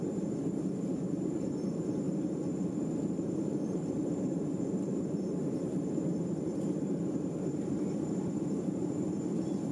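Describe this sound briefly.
Steady cabin noise of a Boeing 737 in flight: jet engines and rushing air heard from inside the cabin as a constant low rumble, with a thin, steady high whine above it.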